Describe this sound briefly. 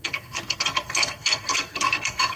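A hand socket ratchet clicking rapidly as caliper bracket bolts are backed out. There is one long run of strokes.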